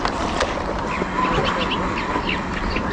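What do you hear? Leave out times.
Small birds chirping over the open-air background.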